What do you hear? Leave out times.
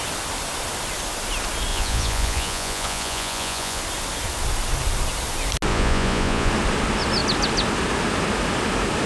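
Outdoor bush ambience: low thumps of wind or handling on the microphone, with short bird chirps.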